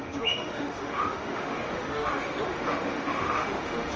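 Inside a running New York City Subway A train car: a steady rush of wheel and track noise, with a few sharp clicks.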